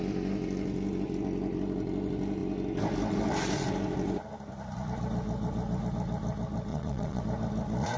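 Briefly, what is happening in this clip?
Combustion engines running and revving, one after another with sudden changes between them. The pitch rises and falls with the throttle.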